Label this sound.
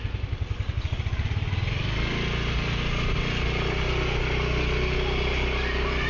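engine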